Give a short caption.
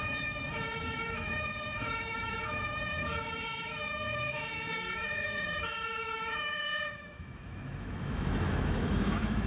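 German two-tone emergency sirens (Martinshorn) from fire engines and an ambulance on an emergency run, switching steadily between a high and a low note over road traffic noise. The sirens come up out of the traffic noise and grow clearer.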